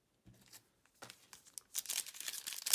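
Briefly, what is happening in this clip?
Trading cards rustle and tap as they are handled and set down.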